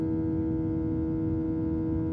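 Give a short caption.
Inside the cabin of a Boeing 737-700 in flight: the CFM56-7B engines' steady drone, with one strong held tone and several fainter ones over a low rush of air.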